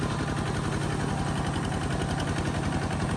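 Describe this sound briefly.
Kubota ZT140 Plus two-wheel tractor's single-cylinder diesel engine running steadily with a rapid, even chugging as the tractor is driven.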